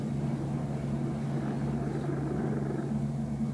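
Domestic cat purring loudly and steadily while being stroked, a rough low rumble.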